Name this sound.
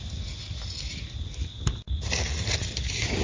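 leaf litter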